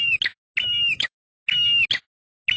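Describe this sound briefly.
Ashy tailorbird (prenjak kepala merah) calling.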